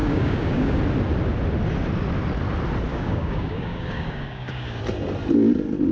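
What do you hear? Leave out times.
KTM dirt bike engine revving up and down as the rider works the throttle and gears along a trail.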